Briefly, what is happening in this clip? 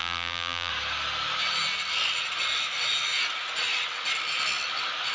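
Corded angle grinder grinding the steel frame of a flower pot stand, a steady harsh grinding of wheel on metal.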